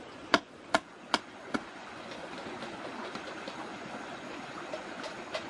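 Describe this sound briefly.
A large knife chopping into fresh green bamboo.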